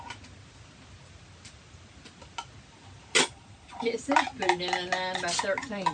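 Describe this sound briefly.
A metal spoon scraping and clinking against a tin can and a stainless steel mixing bowl as thick sweetened condensed milk is spooned out of the can into the bowl, in scattered irregular clicks and clanks.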